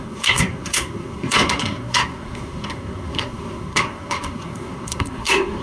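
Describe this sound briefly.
Irregular sharp clicks, taps and knocks of a motherboard and its screws being handled and fitted into a metal PC case, a couple of the louder knocks ringing briefly.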